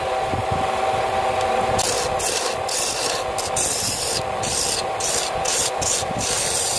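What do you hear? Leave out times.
A wood lathe runs with a steady motor whine while a new, not-yet-sharpened turning chisel, made from a Mitsubishi L300 shock-absorber coil spring, scrapes and rasps a spinning wooden spindle. The scraping comes and goes as the tool is pressed in and eased off.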